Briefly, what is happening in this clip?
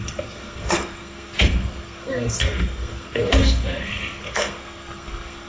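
Irregular sharp clicks and knocks from a computer keyboard and mouse as a file name is typed into code, several of them louder and heavier, with faint indistinct voice-like sound beneath.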